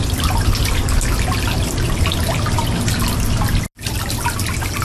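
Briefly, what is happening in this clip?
Water dripping from a leaking tap into a concrete sink: faint scattered drip ticks over a steady low hum and hiss.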